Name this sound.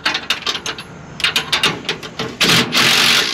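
impact wrench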